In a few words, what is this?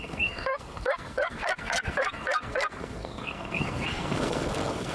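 turkey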